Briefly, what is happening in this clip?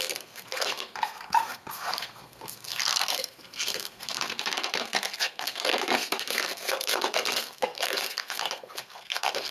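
Plastidip rubber coating being peeled by hand off a plastic dirt-bike front fender: irregular crackling, tearing sounds as the rubbery film lifts away in strips.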